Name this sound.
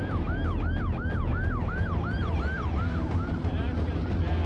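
police siren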